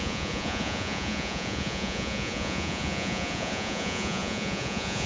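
Jet airliner's engines running, a steady continuous rush of noise with a low rumble underneath.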